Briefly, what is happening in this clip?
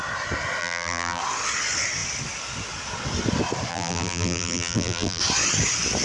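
Cars passing one after another on a wet road, tyres hissing through the water.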